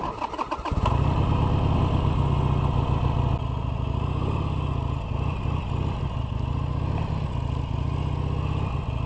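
Harley-Davidson Sportster 883's air-cooled V-twin being started: a second or so of cranking, then the engine catches and runs steadily.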